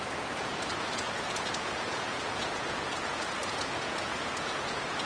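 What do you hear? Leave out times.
Steady heavy rain: an even, unbroken hiss of falling rain with scattered individual drops ticking through it.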